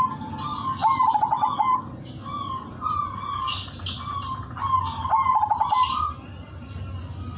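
Zebra dove (perkutut) singing. Its soft coos run twice into a quick stuttering run of notes, about half a second in and again about four and a half seconds in. Higher-pitched bird chirps go on throughout.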